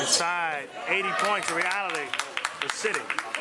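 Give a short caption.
Indoor basketball game: players calling out, a ball bouncing on the hardwood and sneakers squeaking as they run.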